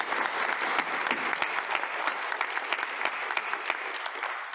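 Audience applauding, a dense patter of clapping that fades away at the end.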